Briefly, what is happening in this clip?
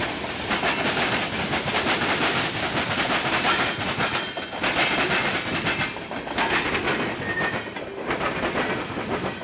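Freight train of tank cars rolling past close by: steel wheels clacking over the rail joints in a steady stream, with the continuous rumble of the cars on the track.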